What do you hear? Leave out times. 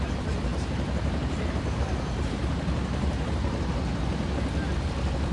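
Wind on the microphone: a steady low rumble and hiss with no distinct events.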